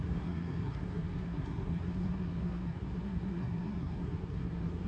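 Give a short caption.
Cabin drone of a Bombardier Q400 turboprop in flight, heard from inside the cabin: the steady running of its engines and six-bladed propellers, with a strong, even low hum over a broad rush of noise.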